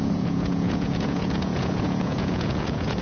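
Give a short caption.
Jet boat's engine running at speed.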